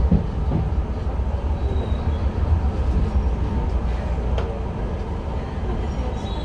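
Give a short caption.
Enshu Railway 2000 series electric train heard from the cab as it moves off along the line: a steady low rumble of wheels and running gear with a few knocks.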